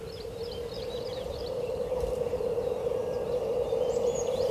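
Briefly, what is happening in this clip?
Birds chirping, with a thin steady high tone running under them.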